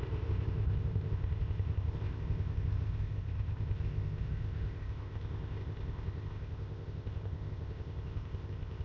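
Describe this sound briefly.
Motorcycle engine running steadily while riding on the road.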